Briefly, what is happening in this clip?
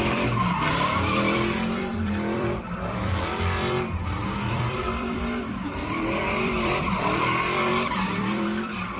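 Lowered Chevrolet pickup doing donuts.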